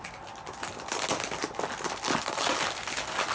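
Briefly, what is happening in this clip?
Plastic wrap on a perfume box crinkling and tearing as it is picked at and peeled off: a run of irregular sharp crackles and snaps.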